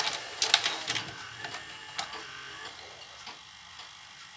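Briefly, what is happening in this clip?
Shivaki VHS video recorder's front-loading mechanism drawing a cassette in and seating it, now driven by a replacement rubber belt.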